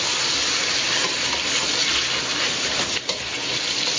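Chicken pieces, red peppers and cubed potatoes sizzling in hot olive oil in a stainless steel pot as a wooden spoon stirs them. The sizzle is steady, dipping briefly about three seconds in.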